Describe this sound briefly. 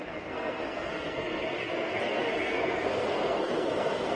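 Subway train pulling into an underground station, wheels rumbling and squealing on the rails, growing steadily louder as it comes alongside the platform.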